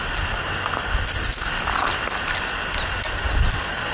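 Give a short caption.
Baitcasting rod and reel being worked while retrieving a lure: scattered light clicks and ticks.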